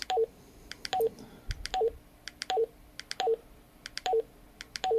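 Baofeng BF-18H handheld radio beeping with each press of its menu arrow key while scrolling: about seven short two-note beeps, each a higher note dropping to a lower one, evenly spaced a little faster than one a second, with a light click of the key at each press.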